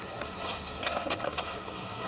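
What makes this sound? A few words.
kitten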